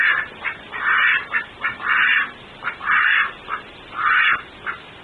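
Domestic duck quacking repeatedly: five quacks about a second apart, with short softer quacks in between.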